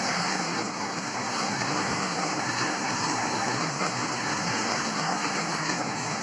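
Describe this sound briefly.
Heavy rain pouring down in a storm.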